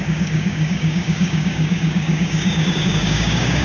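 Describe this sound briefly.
Diesel train engine heard from inside the carriage, running with a low pulsing drone.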